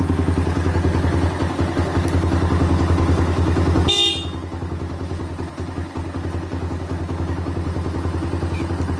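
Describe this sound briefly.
Honda Mega Pro's single-cylinder four-stroke engine idling steadily through a short open exhaust.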